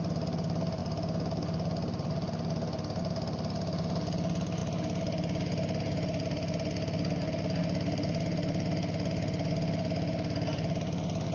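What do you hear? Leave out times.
Small petrol boat engine on a wooden boat running steadily under way, an unbroken engine note that holds the same pitch throughout.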